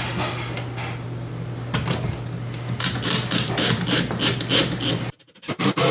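A Makita cordless impact driver sinks a lag screw through a steel microwave mounting bracket into a wall stud. A fast, clicking rattle of impacts starts a bit over a second in and cuts off abruptly about a second before the end.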